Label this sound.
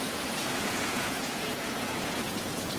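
rain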